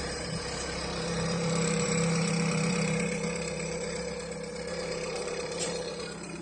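BMW 530e's turbocharged four-cylinder engine idling through a muffler-deleted exhaust, a steady hum that swells a little about one and a half seconds in and then eases. A single sharp knock about five and a half seconds in.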